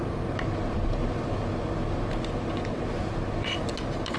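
Airsoft Glock-17 gas blowback pistol and its magazine being handled: one sharp click about half a second in, then a quick run of sharp clicks near the end as the magazine is slid up into the grip.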